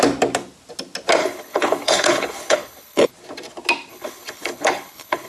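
Irregular clicks and light metal knocks as the needle plate is handled and set back into place on a Janome XL601 sewing machine.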